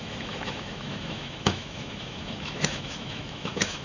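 Mechanical pencil drawing a line along a plastic French curve on a paper strip: faint scratching with three soft ticks spread through it.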